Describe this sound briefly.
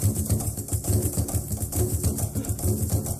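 Rapid, driving drumming on low-pitched hand drums in a steady, dense pattern, with tape hiss underneath.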